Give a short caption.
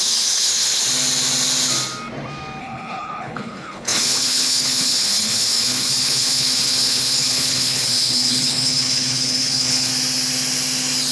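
Mixed laser cutting machine cutting thin steel sheet: a steady hiss of air blowing from the cutting head's nozzle, under low motor tones that shift and glide in pitch as the head moves.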